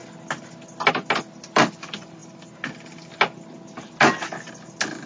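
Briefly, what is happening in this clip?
Scattered light clicks and knocks of hand work at a kitchen counter over a faint steady hum.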